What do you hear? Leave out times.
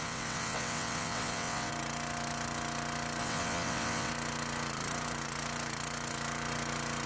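Small gas engine of a towable hydraulic log splitter running steadily, its note shifting a few times as the splitter is worked to split logs.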